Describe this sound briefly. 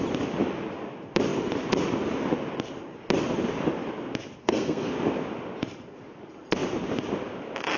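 A 110-shot fireworks combination cake firing.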